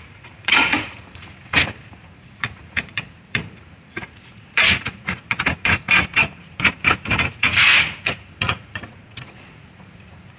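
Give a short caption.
Scattered light clicks, knocks and scrapes of a small diesel engine's side cover being fitted into place and fastened by hand.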